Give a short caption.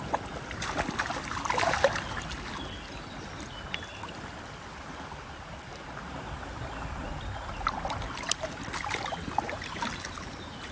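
Water splashing and sloshing as a keepnet full of barbel is worked in shallow river water.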